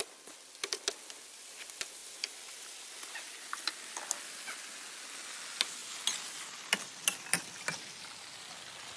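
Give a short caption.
Vegetables and pork sizzling in a wok while a metal spatula and ladle stir and scrape, with sharp knocks and clinks of the metal against the pan.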